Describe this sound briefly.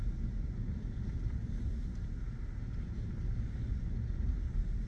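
Steady rumble of a pickup truck driving a dirt road, heard from inside the cab: tyres on the packed dirt and the engine running.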